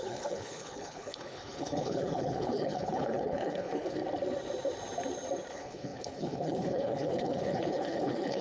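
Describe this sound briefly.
Scuba diver breathing through a regulator underwater.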